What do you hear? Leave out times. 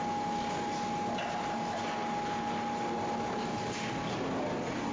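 Oak sawmill machinery running: a loud, steady mechanical din with a held high whine.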